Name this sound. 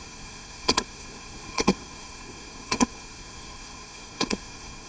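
computer mouse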